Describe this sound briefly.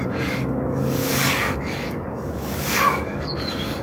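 A man breathing hard through a set of push-ups.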